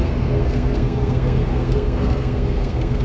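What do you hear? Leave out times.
ATR72-600's Pratt & Whitney PW127M turboprop engines and six-blade propellers turning at low power during taxi, heard from inside the cabin: a steady low hum made of several held tones, with no change in power.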